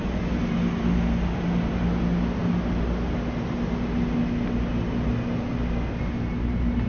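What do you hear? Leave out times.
A steady low mechanical hum with a faint hiss.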